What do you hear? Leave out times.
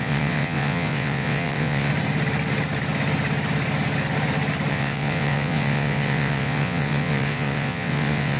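Band sawmill running steadily with its blade cutting lengthwise through a hardwood log: a constant engine hum with the even hiss of the cut over it.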